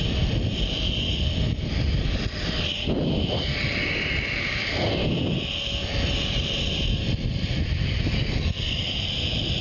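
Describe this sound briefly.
Zipline trolley pulleys running fast along the steel cable, a steady whir, under heavy wind rushing over the microphone, swelling briefly now and then.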